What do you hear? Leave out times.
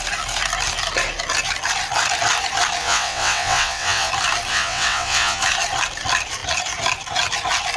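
Wire whisk beating a runny egg, sugar and oil mixture in a glazed ceramic bowl. The strokes are quick and steady.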